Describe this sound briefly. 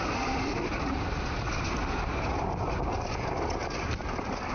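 Homemade electric dirt bike ridden fast over a dirt and gravel trail: steady rush of wind and tyre noise, with a faint whine that rises and falls in pitch as the speed changes.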